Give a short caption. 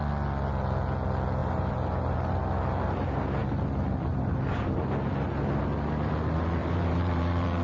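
Paramotor's engine and propeller running steadily in flight, the engine note slowly sinking and rising several times.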